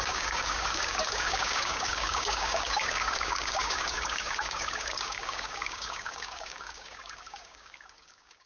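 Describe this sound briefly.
Running water trickling and splashing in a steady stream.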